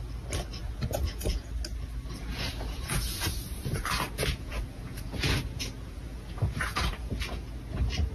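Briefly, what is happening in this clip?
A domestic cat eating from its bowl: faint, irregular clicks of chewing and of teeth on food, over a low room hum.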